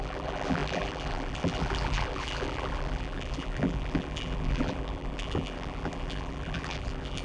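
A canoe being paddled on open water: a steady wash of water and wind with irregular knocks and splashes from the paddle.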